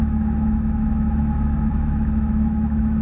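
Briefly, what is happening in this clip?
Cessna 182's piston engine and propeller running in flight, a steady drone heard inside the cabin.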